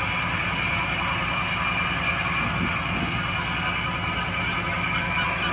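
Fishing boat's diesel engine running steadily with a fast, even low throb.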